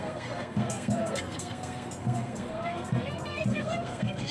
Sounds from the protest "March for our Lives" in New York City.
Zoom H6
New York, NY, USA, 24 March 2018